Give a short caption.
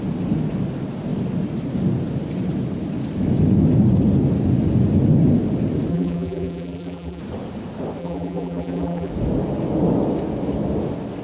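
Thunder rumbling and rolling in long low swells over steady rain.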